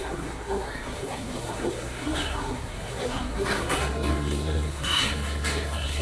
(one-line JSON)
{"title": "Ruifang St., Ruifang Dist., New Taipei City - Vendors", "date": "2012-06-05 14:26:00", "description": "Vendors, Traffic Sound, in a small alley\nSony PCM D50+ Soundman OKM II", "latitude": "25.11", "longitude": "121.81", "altitude": "60", "timezone": "Asia/Taipei"}